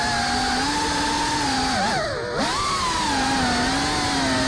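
FPV racing quadcopter's brushless motors and propellers whining, heard close on the onboard camera with a rush of air, the pitch wavering as the throttle changes. About two seconds in, the whine drops sharply and dips as the throttle is cut, then climbs back as the motors are punched again.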